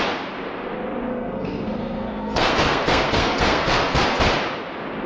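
Open-division competition pistol firing rapidly at an indoor range. Two shots near the start, then after a pause a quick string of about eight shots, about four a second, each ringing in the hall.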